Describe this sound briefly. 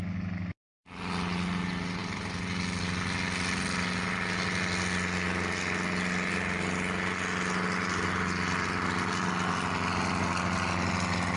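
Light piston helicopter's engine and rotor running with a steady drone.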